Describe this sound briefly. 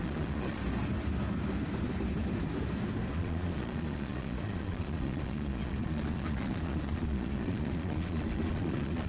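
CSX freight train of tank cars rolling steadily past on the track: a continuous rumble of steel wheels on rail with a clickety-clack rhythm.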